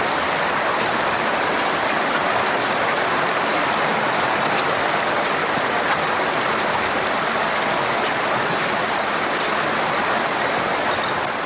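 Underground river rushing through a cave passage: a steady, continuous noise of churning water that starts abruptly.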